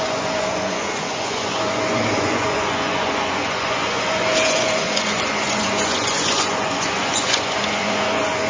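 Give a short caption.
Shark vacuum cleaner running steadily over a thick shag rug, its motor holding a steady hum.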